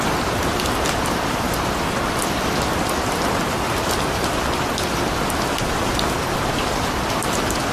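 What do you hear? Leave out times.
Steady rain falling, an even hiss with scattered small drop ticks.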